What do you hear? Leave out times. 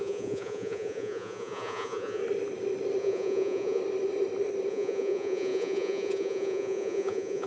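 Handheld butane gas torch on a cassette gas can burning steadily with a constant low hum.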